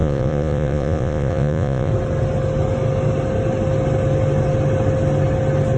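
Simplus KQZG018 6-litre visual air fryer running while cooking: a steady fan whir with a constant hum tone, unchanging.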